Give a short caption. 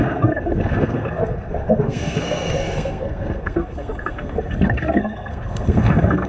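Scuba diver breathing through a regulator underwater.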